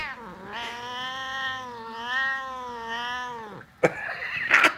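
Angry tabby cat yowling: a short cry that rises and falls, then a long yowl with a wavering pitch lasting about three seconds. After that come a string of short, sharp noises.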